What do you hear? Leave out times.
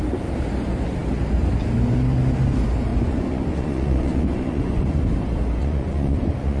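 City avenue traffic: a steady rumble of passing cars and buses.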